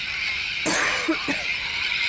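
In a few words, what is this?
waterfowl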